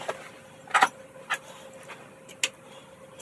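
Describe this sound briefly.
Scattered sharp clicks and light metal knocks from a steel carriage-stop block with a dial indicator being handled and seated on a lathe bed's V slide.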